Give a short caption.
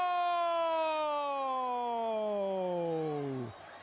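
A Brazilian football commentator's drawn-out goal cry, "Gooool", calling a goal.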